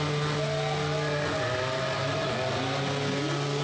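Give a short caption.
BMW stunt motorcycle engine held at high revs during a stationary burnout, its rear tyre spinning on the tarmac. The engine note stays fairly steady, with small rises and dips in pitch.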